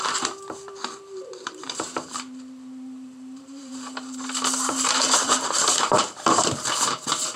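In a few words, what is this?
paper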